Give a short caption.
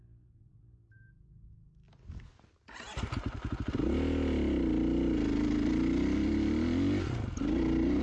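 Yamaha TTR 230 dirt bike's single-cylinder four-stroke engine pulling up a steep hillclimb.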